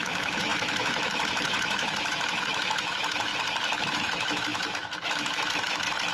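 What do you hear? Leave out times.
Cordless power tubing cutter running as it spins around a copper refrigerant line and cuts through it.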